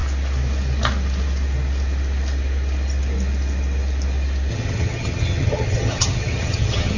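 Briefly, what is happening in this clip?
Spatula stirring and mashing soft cooked pumpkin in a saucepan.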